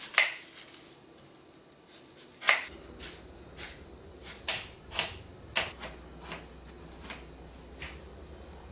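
Kitchen knife chopping on a wooden cutting board: light, irregular taps of the blade striking the board, about one or two a second.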